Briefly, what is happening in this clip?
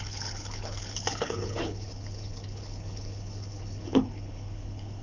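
Thick curry gravy bubbling and popping as it simmers in a pan.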